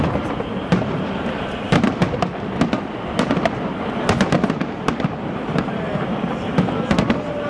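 Aerial firework shells bursting in a rapid, irregular series of sharp bangs over a continuous background din. A brief whistle-like tone sounds near the end.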